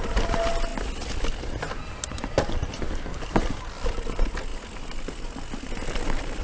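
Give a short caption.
Electric mountain bike ridden fast along a dirt singletrack: continuous tyre noise and a low rumble, with frequent short rattles and clicks as the bike goes over bumps.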